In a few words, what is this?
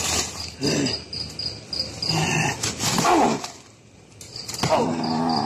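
human voice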